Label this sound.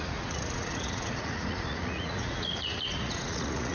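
insects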